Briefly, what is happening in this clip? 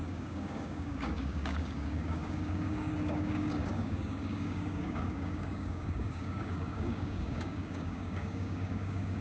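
Diesel engines of Caterpillar 320C hydraulic excavators running steadily under digging load, with a crawler bulldozer working alongside. Scattered faint knocks from the machines working the soil.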